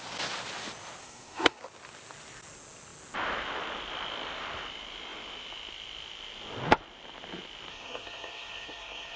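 A golf club strikes a ball on a slow practice swing: one sharp click about six and a half seconds in, just after a short swish of the club. A smaller click comes about one and a half seconds in, and a faint steady high tone runs under the second half.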